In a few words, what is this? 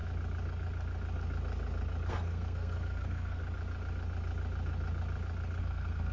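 engine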